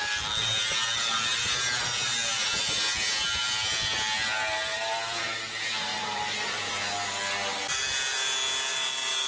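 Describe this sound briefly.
Corded angle grinder with a cutoff disc cutting through a steel tank, a loud, continuous grind whose pitch shifts with the load.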